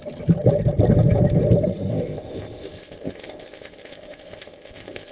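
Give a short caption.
Scuba diver's breathing through a regulator, heard underwater.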